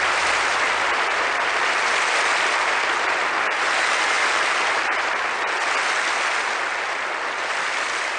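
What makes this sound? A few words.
audience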